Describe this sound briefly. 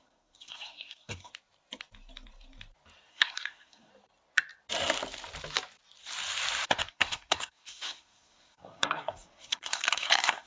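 Hand food-preparation sounds at a worktop.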